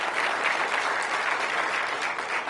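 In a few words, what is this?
applause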